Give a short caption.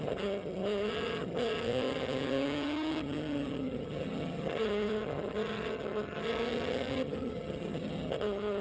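Single-seater formula race car engine heard from on board, pulling hard away from a standing start. The pitch rises and steps down at each upshift. Later the revs repeatedly fall and climb again as the car brakes, shifts down and accelerates through a run of bends.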